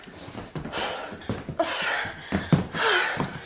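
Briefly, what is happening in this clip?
A woman breathing hard under exertion.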